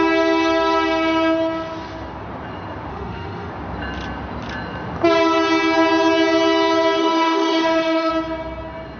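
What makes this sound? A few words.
train horn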